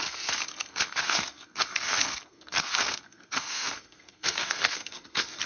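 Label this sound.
spray can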